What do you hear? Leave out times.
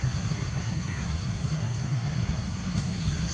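Steady low rumble.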